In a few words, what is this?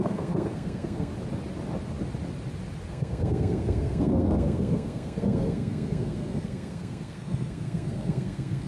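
rain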